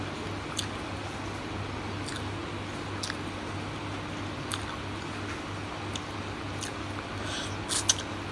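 A person eating yellow noodles close to the microphone: soft chewing and scattered mouth clicks, then a slurp of noodles near the end, which is the loudest moment. A steady low hum runs underneath.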